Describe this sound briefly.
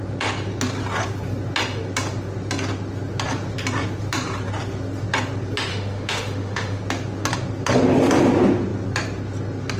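A perforated metal spoon scraping and clinking against a metal pan as thick semolina halwa is stirred, with many short sharp clicks over a steady low hum.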